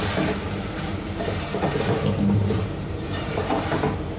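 Wooden spoon stirring cluster beans and prawns in a metal pot, scraping through the thick masala while it sizzles gently, with a couple of light knocks of the spoon against the pot near the end.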